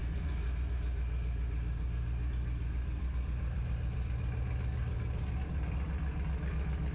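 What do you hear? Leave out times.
Dodge Dakota R/T's 410 stroker V8 cold-starting.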